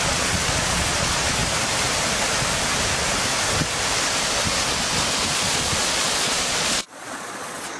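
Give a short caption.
Water pouring over a stone weir, a steady loud rushing.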